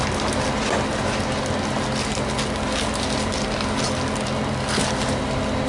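Gimbap being made by gloved hands on a plastic cutting board: soft, irregular pats and taps of hands working rice on laver, with one sharp knock about a second in and a smaller one near the end. A steady electrical hum runs underneath.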